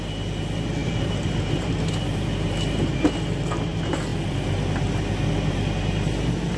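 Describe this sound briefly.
Log truck's diesel engine running steadily to drive its hydraulic knuckleboom log loader as the crane lifts and swings logs off the deck, with a thin high whine over the engine.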